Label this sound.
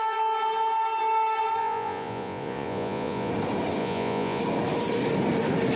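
train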